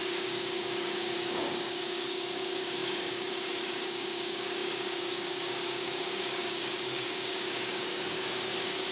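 Gravity-feed spray gun hissing steadily as compressed air atomises paint, the hiss swelling and easing slightly as the trigger is worked, over a steady low hum.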